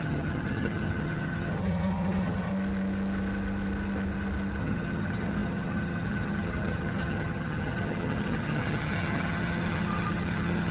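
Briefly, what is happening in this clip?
Diesel engine of a semi truck pulling a loaded flatbed, running steadily on the highway with road and wind noise. The engine note steps to a new pitch a few times.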